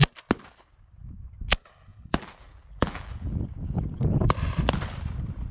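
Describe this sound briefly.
A string of shotgun shots, about eight, from guns firing at driven ducks passing overhead.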